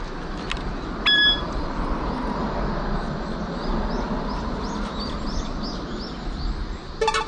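Outdoor ambience with a steady low background and small birds chirping. A short high beep sounds about one and a half seconds in, and a louder, harsher call comes near the end.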